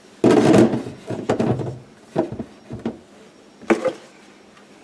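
Stacked plastic food storage containers sliding and clattering onto a cabinet shelf: a loud scrape about half a second in that fades over the next second, then a few light knocks.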